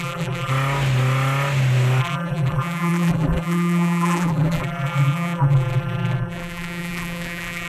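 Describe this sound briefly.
Off-road 4x4's engine revving up and down over and over as the throttle is worked.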